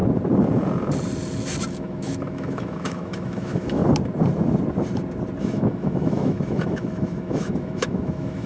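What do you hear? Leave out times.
Car engine idling, a steady hum heard inside the cabin, with a few louder bursts of bison hooves stepping on the asphalt close by.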